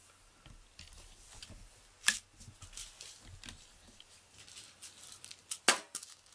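A toy mouse on a cat-teaser wand is being jerked about and knocks against the floor mat and nearby things: irregular light taps and soft thumps, with two sharp clacks, one about two seconds in and one about six seconds in.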